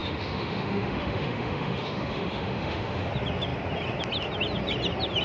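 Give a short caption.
A crowd of baby chicks peeping, many short high chirps overlapping without pause.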